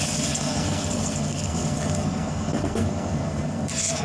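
Water pouring into a hot wok of sautéed green beans and smoked fish, the pour fading out about halfway through. Near three seconds come two sharp knocks, the loudest sounds, as a spatula strikes the wok.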